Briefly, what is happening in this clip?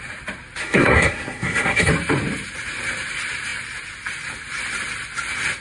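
Packaging being handled: a small cardboard box opened and plastic wrapping pulled out, with irregular rustling and crinkling and several louder crackles.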